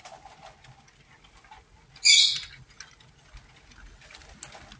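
LEGO train handled and pushed by hand along its plastic track: faint small clicks and rattles of plastic, with one brief high squeak about two and a half seconds in.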